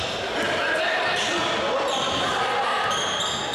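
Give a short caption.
Basketball game on a hardwood gym floor: the ball bouncing amid players' and spectators' voices, echoing in the large hall.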